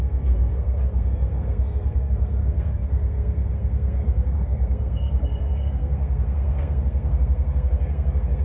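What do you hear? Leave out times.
Diesel multiple-unit commuter train running with a steady low rumble.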